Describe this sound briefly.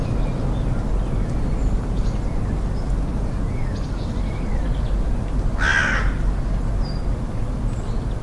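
Wild birds calling outdoors.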